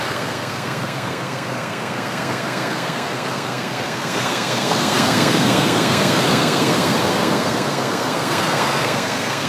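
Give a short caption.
Ocean surf breaking and washing up a sandy beach.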